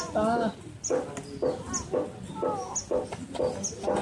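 Chickens clucking, short calls about twice a second from about a second in, with short high bird chirps repeating over them.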